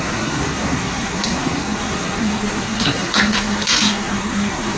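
Small metal carburetor parts clicking and clinking against each other and the screwdriver as the carburetor is taken apart by hand: one light click, then a quick cluster of four or five clicks a little past the middle. A steady low hum runs underneath.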